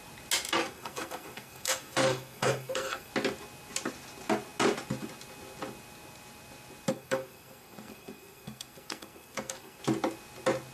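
A small pick-style screwdriver prying and picking at drilled-out copper rivets on a plastic control-board cover, giving irregular sharp clicks and taps, a few of them loud, with quieter stretches between.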